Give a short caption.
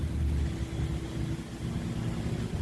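An engine running steadily at a constant speed.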